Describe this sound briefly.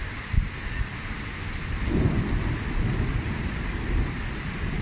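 Steady rain falling in a thunderstorm, with low thunder rumbling in several swells.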